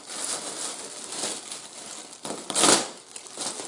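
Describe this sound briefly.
Clear plastic garment bag crinkling and rustling in irregular bursts as it is handled and cut open.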